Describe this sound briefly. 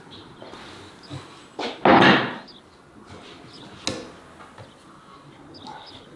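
Kitchen handling sounds while making dough.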